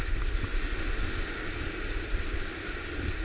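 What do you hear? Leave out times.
Whitewater river rapids rushing past the paddleboard, with wind rumbling on the camera's microphone.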